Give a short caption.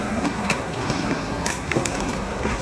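Close-miked biting and chewing of a burger, with many short wet mouth clicks and smacks and a crinkle of the burger's paper wrapper.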